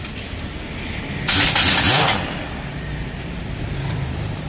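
Pneumatic impact wrench on a truck's wheel-hub nuts, running in one burst of under a second about one and a half seconds in, over a steady background rumble.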